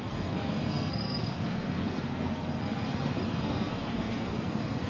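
Motorcycle engine running steadily under riding wind noise, heard from the rider's onboard microphone.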